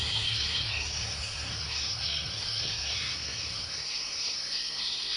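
Steady insect chorus, a high even chirring in summer woods, with a low steady hum underneath that cuts off suddenly past the middle.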